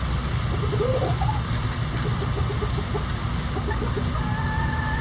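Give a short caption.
Bantam chickens clucking.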